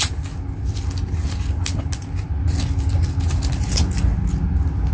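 Rustling and scattered light clicks of hands handling things off-camera, with a sharp crackle at the start, over a low steady rumble.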